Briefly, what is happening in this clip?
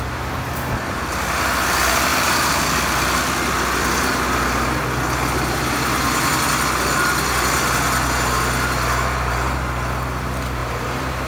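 Tractor engine running steadily at about 1200 rpm, driving the auger of a Cloverdale 500 T vertical feed mixer as it churns a wet baleage bale of alfalfa grass.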